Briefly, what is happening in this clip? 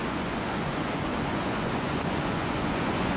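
Rushing water of river rapids: a steady whitewater rush that grows slowly louder.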